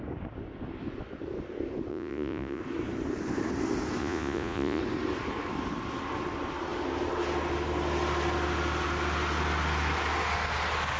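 A convoy of tractors approaching along a wet road: diesel engines and the hiss of tyres on wet tarmac growing steadily louder as the leading tractors draw near, with a steady low engine drone coming in over the second half.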